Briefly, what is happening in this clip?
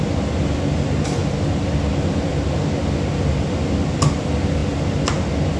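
A few light clicks and taps of hands working plastic and rubber parts into a Stihl MS 250 chainsaw's rear handle housing. Under them runs a steady low hum.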